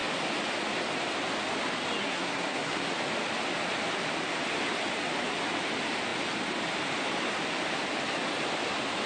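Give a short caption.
The Devil's Throat (Garganta del Diablo) at Iguazú Falls: a massive horseshoe waterfall pouring over its lip, heard as a loud, steady rushing that never lets up.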